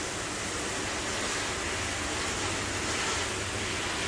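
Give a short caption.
Mercedes-Benz Actros 8x4 concrete mixer truck's diesel engine idling steadily, heard from close beside the truck.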